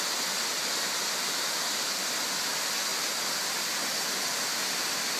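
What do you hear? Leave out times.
Steady rush of a mountain stream cascading over rocks.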